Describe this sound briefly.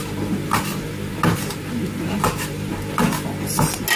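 Kitchen knife slicing green chilies on a plastic cutting board.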